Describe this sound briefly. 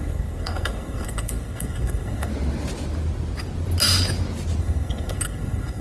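Small metal engine parts clinking and clicking as pistons, wrist pins and circlips are handled during piston assembly.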